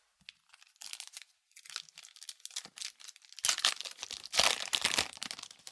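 Foil wrapper of an Upper Deck hockey card pack crinkling as it is handled and torn open. The crinkling is heaviest from about three and a half to five and a half seconds in.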